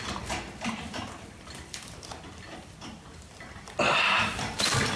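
A man's loud, forceful breaths as he strains to press a heavy chain-hung weight overhead: one at the start and another about four seconds in, with faint clicks between and two sharp clicks near the end.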